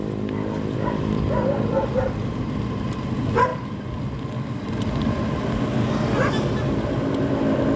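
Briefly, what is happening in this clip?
Engine of a motorcycle-with-sidecar tricycle running just ahead, its pitch shifting up and down with the throttle, over steady road noise.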